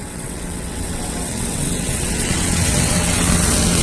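Several motorcycles approaching and passing on a wet road, their engines and the hiss of tyres on wet asphalt growing steadily louder.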